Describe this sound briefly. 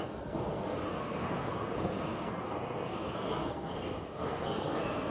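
Paint spray gun spraying primer onto cast-iron tractor axle parts.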